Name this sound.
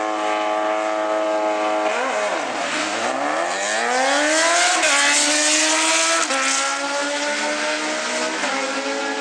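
motorcycle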